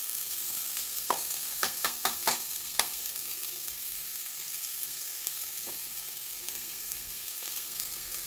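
Chopped onions sizzling in hot oil in a frying pan, a steady hiss with a handful of sharp clicks between about a half and two and a half seconds in.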